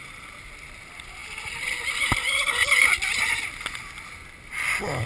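Radio-controlled model boat heard from on board: a motor whine over water rushing past the hull, growing louder through the middle. Near the end the sound sweeps sharply down in pitch.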